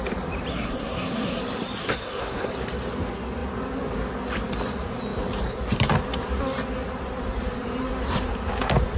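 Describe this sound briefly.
Honeybees buzzing in a steady hum around an open hive, broken by a couple of sharp clicks.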